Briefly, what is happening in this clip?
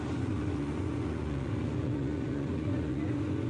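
Motorboat engine running steadily at speed, a constant drone with one strong held tone, over the rush of the boat's wake.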